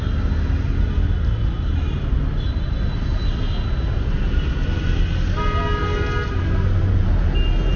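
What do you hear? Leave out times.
Road traffic running with a steady low rumble.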